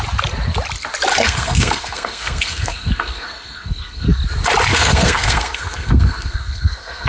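Legs wading through shallow, muddy paddy water, with irregular sloshes and splashes, several stronger around a second in and again near the middle.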